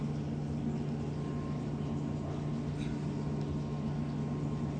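Pump of a laboratory open-channel flume running: a steady low hum over a constant hiss.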